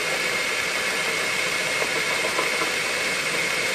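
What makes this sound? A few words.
lathe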